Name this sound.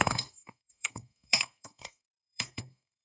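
clinking objects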